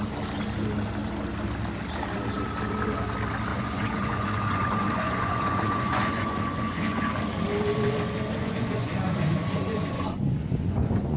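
Fishing boat's inboard engine running slowly as the boat comes alongside a dock: a steady low hum, with a thin whine joining about one and a half seconds in. The sound cuts off abruptly near the end.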